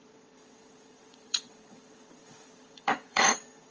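Tableware being handled: one sharp click about one and a half seconds in, then two quick, loud clinks near the end with a brief ring.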